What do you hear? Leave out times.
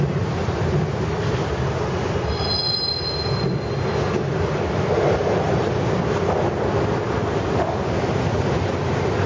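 Autorack freight cars rolling past, a steady loud rumble of steel wheels on rail.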